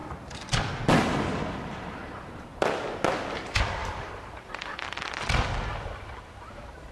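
Aerial firework shells bursting: about six sharp booms, some in quick pairs, each trailing off in a long echoing rumble, with a brief crackle about five and a half seconds in.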